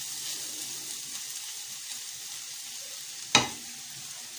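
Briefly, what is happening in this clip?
Sliced champignon mushrooms sizzling steadily in butter in a frying pan as they are stirred with a silicone spatula.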